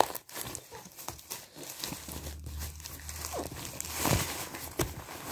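Thin plastic mailing bag crinkling and tearing as hands pull it off a cardboard box, a continuous run of crackles and rustles.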